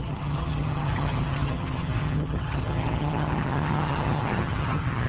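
Storm wind and rain rushing loudly and steadily over the microphone, with a steady low hum underneath.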